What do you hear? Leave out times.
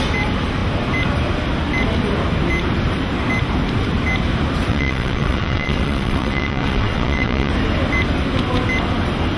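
Steady low machine hum from the patient-simulator equipment.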